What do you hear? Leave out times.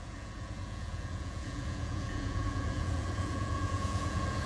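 Diesel-electric freight locomotive approaching on the main line, its engine rumble growing steadily louder as it nears.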